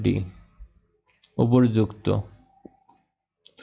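A man's voice speaking in short phrases, with one sharp computer mouse click a little under three seconds in.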